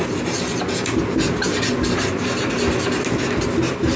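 Marker pen writing on a whiteboard: faint scratching of the tip across the board, with short separate strokes as each letter is drawn.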